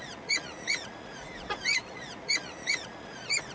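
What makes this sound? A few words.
falcon chicks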